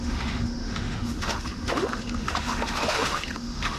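Hooked smallmouth bass splashing and thrashing at the water's surface in a series of irregular splashes as it is reeled in close, trying to throw the topwater lure, over a low rush of water.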